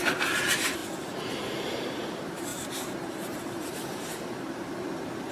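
A flip phone being pulled out of its plastic packaging tray: a sharp click, then about a second and a half of plastic scraping and rustling. After that only faint handling noise of fingers on the phone.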